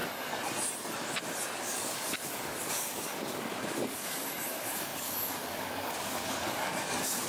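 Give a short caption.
CN double-stack intermodal freight train rolling past, its well cars carrying containers. Steady rolling noise of wheels on rail, with scattered sharp clicks and a few brief high-pitched wheel squeals.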